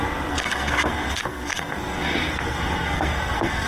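Pencil drawing on a sheet of paper over a hard tabletop: irregular light taps and short scratchy strokes, a dozen or so in four seconds.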